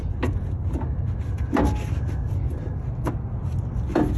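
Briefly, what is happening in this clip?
Hand tools and parts being handled while refitting a car's radiator fan assembly: scattered light clicks and two sharp knocks.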